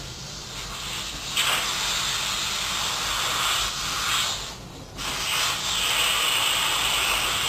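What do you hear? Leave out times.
Air hissing steadily out of a 30-inch latex balloon as it deflates.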